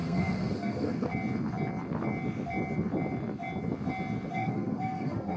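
Japanese level-crossing warning bell ringing about twice a second over the rumble and wheel noise of a two-car Kiha 185 series diesel express train passing at speed.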